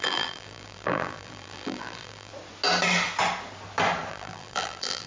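A metal serving spoon clinking and knocking against a ceramic bowl and a stainless-steel saucepan while food is spooned out. It makes about ten sharp, irregular clinks; the first one rings briefly.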